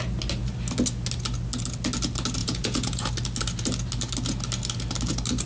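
Typing on a computer keyboard: a fast, uneven run of key clicks, over a steady low hum.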